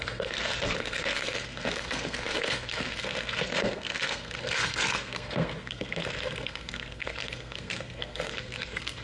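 Thin plastic packaging bag crinkling and rustling as it is handled and opened, with a few sharper crackles.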